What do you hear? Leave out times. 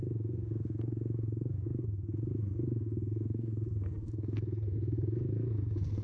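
Honda MSX 125's single-cylinder four-stroke engine running as the bike is ridden off road over rough ground, the revs wavering up and down with the throttle, with occasional knocks and rattles from the bike over bumps.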